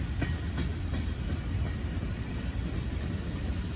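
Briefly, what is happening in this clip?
Freight train cars (covered hoppers and boxcars) rolling past.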